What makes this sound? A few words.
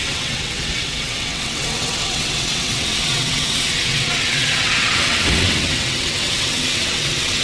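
hiss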